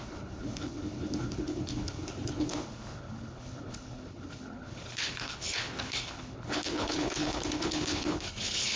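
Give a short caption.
Scratchy rubbing strokes and small clicks of a decor transfer sheet being rubbed down onto a surface. A letter is being worked to get it to release from its backing, and it will not come off.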